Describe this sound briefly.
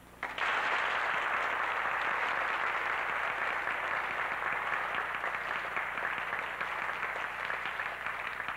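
The last handbell chord dies away faintly.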